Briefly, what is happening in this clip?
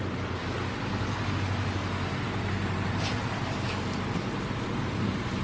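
A steady low engine drone that slowly grows louder.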